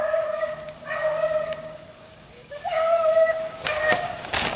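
Beagles baying as they run a rabbit's track: long held howling notes, several overlapping, easing off briefly about two seconds in. A few sharp crackles come near the end.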